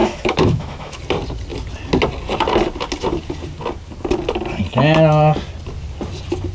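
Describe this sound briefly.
Hands working a plastic air intake tube and its hose clamps loose on an engine.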